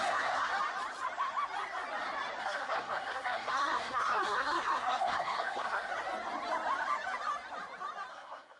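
Canned laughter: a crowd of people laughing together, starting suddenly and fading out near the end.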